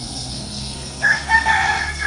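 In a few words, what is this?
rooster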